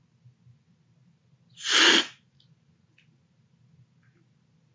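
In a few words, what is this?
slurp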